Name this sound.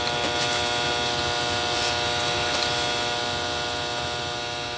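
electrical hum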